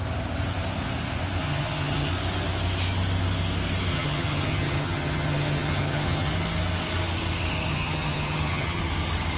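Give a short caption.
Diesel engines of heavily loaded trucks running with a steady low drone.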